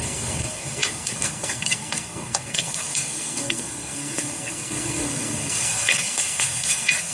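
Metal spatula clicking and scraping against a wok while diced pork belly is stirred, in irregular sharp ticks with a loud knock about six seconds in.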